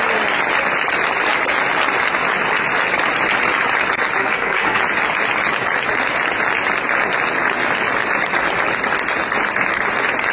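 A crowd applauding, many hands clapping steadily throughout.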